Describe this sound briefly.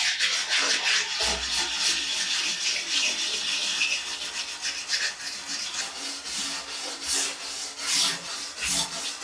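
A hand-held brush scrubbing back and forth along a steel hand saw blade in quick, scratchy strokes, working loosened rust and black residue off the metal after a rust-removal bath.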